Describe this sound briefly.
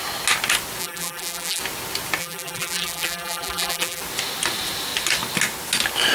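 Masking tape being handled and pressed onto a plastic scale-model fuselage by hand: scattered light clicks and taps.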